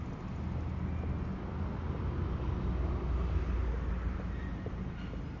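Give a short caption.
A train running past on the tracks below, heard as a steady low rumble.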